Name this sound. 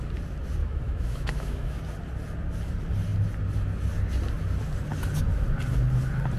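traffic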